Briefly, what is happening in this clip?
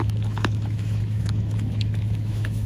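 Pit bull chewing a raw chicken leg quarter, its teeth crunching through the bones in irregular, wet cracks and clicks. A steady low hum runs underneath.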